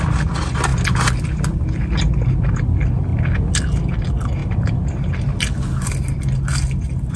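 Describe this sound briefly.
A person biting into and chewing a McDonald's burger close to the microphone, with many short wet clicks and smacks of the mouth. A steady low hum runs underneath.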